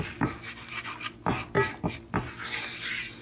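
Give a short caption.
Wooden spoon stirring a foaming butter-and-flour roux in a nonstick frying pan: scattered knocks and taps of the spoon against the pan.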